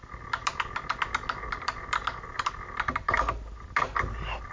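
Irregular sharp metallic clicks and taps of a steel tool being handled at a milling machine, over a steady faint machine hum.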